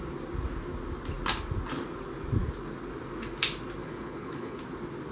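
Allen key being turned by hand to back out small M4 screws from a toy foam-dart blaster's body, with light handling knocks and a couple of sharp clicks, about a second and two seconds apart, over a steady background hum.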